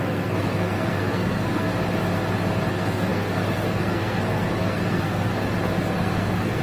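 Steady mechanical hum, with a low drone and a few faint steady tones above it over an even hiss, holding the same level throughout.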